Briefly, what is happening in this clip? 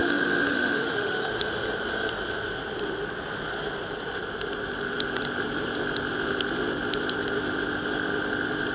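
Euro Rapido 110 motorcycle running at cruising speed on a wet road.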